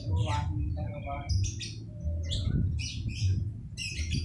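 Small birds chirping in quick, short, high calls, over and over, above a low on-and-off hum.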